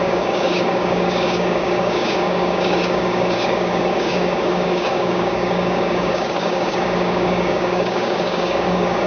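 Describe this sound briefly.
Bench belt/disc sander running with a steady motor hum while a cast epoxy jewel is pressed against the moving belt, the grinding noise coming and going in short strokes as the surface is abraded to a matte, frosted finish.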